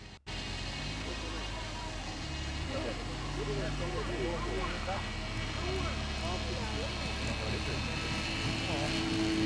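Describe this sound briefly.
Engine and propeller of a large 1:2.5-scale Speed Canard SC-01 model airplane running at full power through its takeoff run and climb-out.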